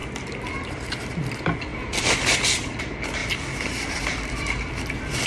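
Close-miked eating at a table: fried chicken being bitten and chewed, with small clicks from handling food and utensils. A brief burst of paper rustling from a tissue comes a little over one and a half seconds in, and a sharp tick near the end.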